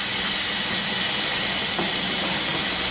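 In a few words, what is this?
sewing machine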